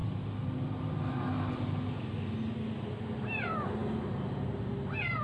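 Hungry kitten meowing twice, about three and a half seconds in and again near the end, each a short high cry that falls in pitch. A steady low rumble runs underneath.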